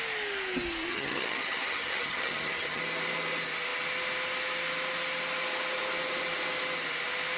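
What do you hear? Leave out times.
Corded angle grinder running steadily against the van's bare steel floor, grinding rust from around a bolt hole.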